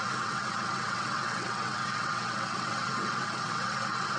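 Steady, even engine hum with a constant hiss over it.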